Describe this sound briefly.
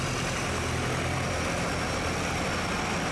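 Several vintage diesel farm tractors driving past one after another at slow parade speed, their engines running steadily with a low drone.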